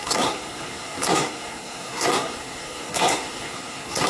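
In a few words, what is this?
pneumatic actuator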